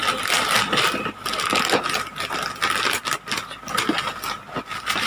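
White plastic courier pouch crinkling and ripping as it is torn open by hand, in irregular bursts of rustling.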